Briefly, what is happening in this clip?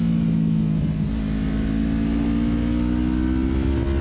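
Yamaha sport motorcycle's engine on a circuit lap, the revs rising and falling as it accelerates and slows for corners.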